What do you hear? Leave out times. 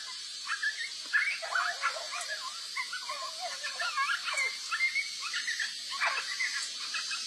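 Dogs yelping and squealing: short high-pitched cries, one after another without a break, over a steady high hiss.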